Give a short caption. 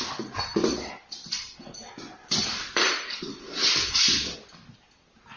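A dog biting and chewing a rubber chicken squeaky toy. The toy lets out short airy, breathy squeaks in quick bursts.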